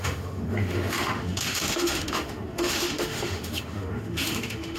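Hard plastic kit parts and sprues clattering and clicking as they are handled, with a crinkly plastic rustle; the loudest clatter comes about one and a half seconds in.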